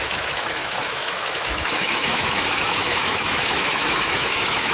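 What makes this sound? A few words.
stream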